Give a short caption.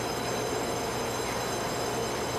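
Steady hum of a TRA passenger train standing at the platform, its on-board equipment running, with a steady whine and faint high-pitched tones above it.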